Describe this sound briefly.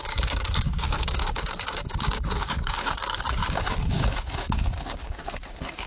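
A cat eating in the snow.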